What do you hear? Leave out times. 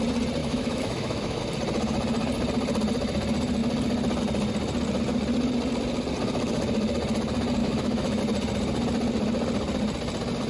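JUKI AMS-210EN programmable pattern tacker, an industrial sewing machine, stitching a tack pattern through layered webbing. A few clicks come first.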